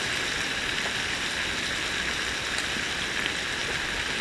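Sausages sizzling steadily on a hot griddle plate over an alcohol burner: a fine, even crackling hiss.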